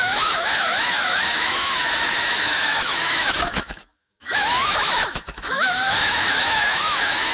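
Geprc Cinelog FPV cinewhoop's brushless motors and ducted propellers whining, the pitch rising and falling as the throttle changes. The sound cuts out completely twice, briefly at the start and for about half a second around three and a half seconds in.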